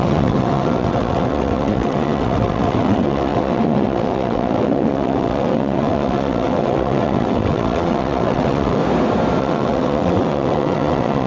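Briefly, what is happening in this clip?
Car engine and tyre noise heard from inside a car driving a winding mountain road, steady throughout, with the engine note stepping up and down now and then. The recording is played back sped up.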